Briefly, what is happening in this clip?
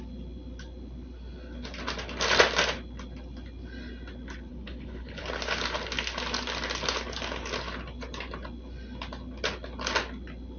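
Plastic zip-top freezer bags crinkling and rustling as handfuls of seasoned sliced beef are put into them, with scattered sharp crackles and one longer stretch of rustling.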